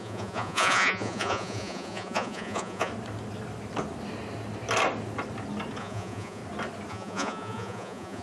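Hard plastic Lego pieces clicking and knocking as a hand handles them: a series of sharp, irregular clicks, the loudest about half a second in and again about four and a half seconds in.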